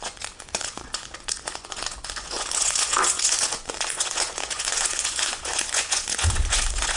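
Small clear plastic bag crinkling as it is squeezed and shaken to tip confetti and glitter into a plastic cup, a dense fine crackle. A dull bump near the end.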